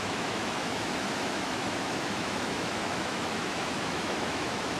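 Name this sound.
waterfall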